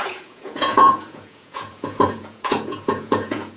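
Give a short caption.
Shallow water in a bathtub splashing and sloshing as kittens move through it.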